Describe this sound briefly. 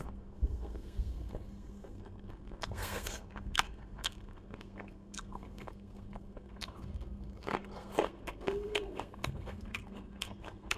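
A person biting into and chewing fried chicken leg pieces, with irregular crunching and clicking eating sounds over a faint steady hum.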